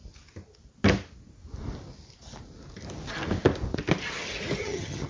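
Shoes being set down and shifted about on a folding table: one sharp knock about half a second in, then a run of soft taps and rustling as the shoes are moved around.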